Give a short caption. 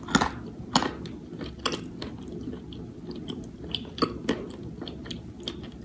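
Close-up chewing and biting of dry chalk and clay pieces: irregular sharp crunches with wet mouth sounds between them, a few bites much louder than the rest.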